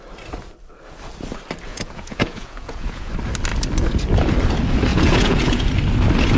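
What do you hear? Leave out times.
Downhill mountain bike descending a dirt trail: scattered clicks and rattles from the bike over tyre noise.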